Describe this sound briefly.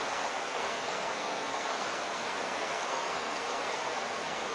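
Heavy rain pouring steadily onto a flooded street, an even, unbroken hiss.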